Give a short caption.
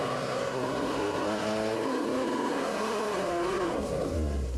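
Ford 460 big-block V8 on an engine dyno at wide-open throttle, its pitch climbing steadily as it pulls up toward 6,000 rpm.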